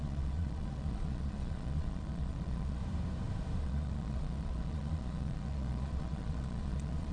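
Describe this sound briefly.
Airliner taxiing, heard from inside the cockpit: a steady low rumble of the engines and the wheels rolling on the taxiway, with a faint thin steady tone above it.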